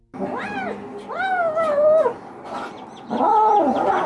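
Young cat yowling while being held against a person's chest: three drawn-out, wavering calls, the second the longest and the last the loudest. This is the unwilling protest of a half-wild cat.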